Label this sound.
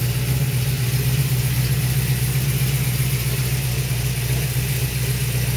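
car engine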